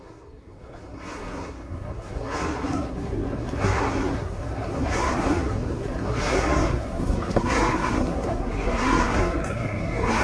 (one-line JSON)
{"title": "Neudorf Ouest, Strasbourg, France - Prototype no3", "date": "2012-09-22 17:23:00", "description": "Installation Sonore - Tour Seegmuller - Ile Malraux - Strasbourg - Enregistré le 22 Septembre 2012 à 17h23 - Dans le cadre de l'Exposition collective \"La Zone\"", "latitude": "48.57", "longitude": "7.76", "altitude": "139", "timezone": "Europe/Paris"}